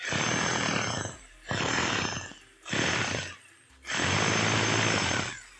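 20 mm hammer drill run in four short bursts with brief pauses between, as a test of a drill whose bit does not rotate properly.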